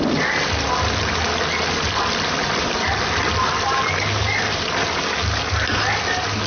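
Bottle gourd and tomato curry sizzling in a metal pan as it is stirred with a metal spoon, with a couple of sharp clinks of the spoon against the pan near the end.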